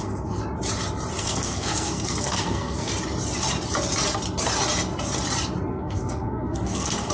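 Metal spoon stirring a thin flour-and-water batter in a stainless steel bowl, scraping and clinking against the steel in quick, repeated strokes with the liquid swishing.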